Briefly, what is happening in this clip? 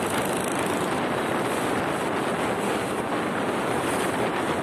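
Steady wind rush over the microphone of a moving motorcycle, mixed with engine and road noise.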